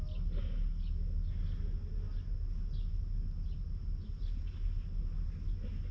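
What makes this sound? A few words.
cat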